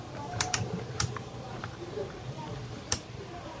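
A few sharp clicks from a Fluke 179 multimeter's rotary selector switch being turned to the diode-test position, three in the first second and a half and a last one about three seconds in.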